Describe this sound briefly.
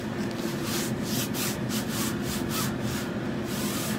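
Hands rubbing and smoothing an adhesive stencil transfer down onto a fabric pillow cover: a run of soft, irregular brushing strokes over a low steady hum.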